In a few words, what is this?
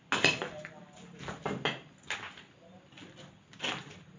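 footsteps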